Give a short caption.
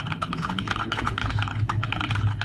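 Fast, continuous typing on a Rantopad MXX tenkeyless mechanical keyboard with tactile Cherry MX Brown switches: a rapid stream of keystroke clacks with a few brief pauses between bursts.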